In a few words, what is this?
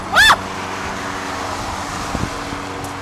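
human voice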